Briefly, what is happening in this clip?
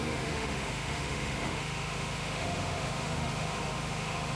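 An engine running steadily: a constant hum made of several low, unchanging tones.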